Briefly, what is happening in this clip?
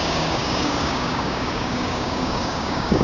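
Road traffic passing through an intersection.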